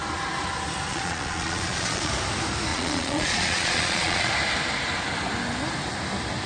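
A car driving through deep floodwater on the road, its tyres hissing and throwing up spray. The sound swells to its loudest about halfway through, then fades as the car passes.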